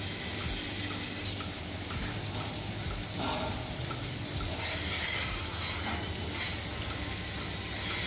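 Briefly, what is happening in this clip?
Milking parlour machinery running: a steady hiss and hum.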